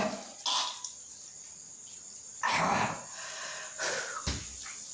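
A few short, loud voice-like outbursts: one at the start, a brief one about half a second in, and the loudest, about half a second long, about two and a half seconds in, with fainter sounds between.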